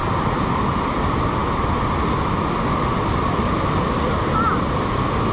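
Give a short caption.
Steady rushing of the Niagara River's whitewater rapids below the bridge, an even, unbroken wash of water noise.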